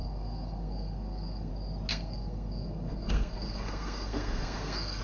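A cricket chirping steadily, about two high chirps a second, over a low steady hum. A sharp click comes halfway through, and a louder dull thump follows just after.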